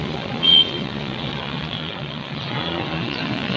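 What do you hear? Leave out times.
Steady low rumble of city background noise.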